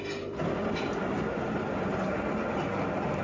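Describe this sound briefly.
WMF bean-to-cup coffee machine starting a cappuccino.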